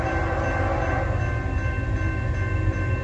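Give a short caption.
CSX freight train running with a steady low rumble, under several steady high whining tones.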